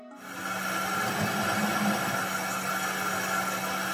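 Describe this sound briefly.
Front-loading washing machine running a wash cycle.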